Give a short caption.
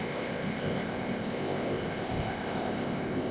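Container freight train running through close by, its wagons' wheels rumbling and clattering steadily on the rails, with a few faint held tones over the noise.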